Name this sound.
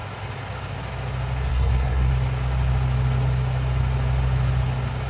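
hum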